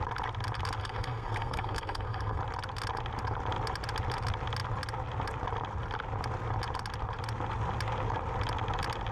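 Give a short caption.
Mountain bike riding over a loose, rocky dirt trail: knobby tyres crunching on gravel and the bike rattling with many small clicks over a steady low rumble.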